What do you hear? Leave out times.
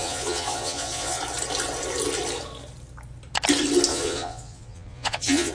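Toilet flushing.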